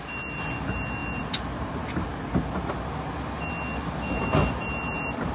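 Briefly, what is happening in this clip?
Low steady rumble of an idling vehicle heard from inside the cabin, with a few short high-pitched beeps in two groups and several sharp clicks.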